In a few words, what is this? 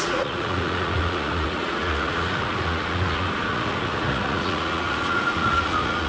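background noise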